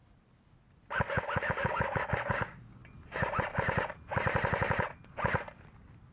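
Cyma AK-74U airsoft electric gun firing on full auto, its gearbox whirring under the rapid shots. There are four bursts: a long one of about a second and a half, two shorter ones, and a brief last one.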